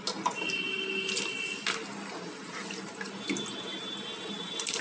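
Water in a steel pot heating on the stove with sliced potatoes in it: a faint hiss with scattered small ticks and pops as bubbles start to form.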